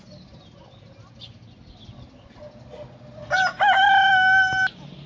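A rooster crows once, about three and a half seconds in: a short opening note, then a long, steady held note of about a second that cuts off abruptly.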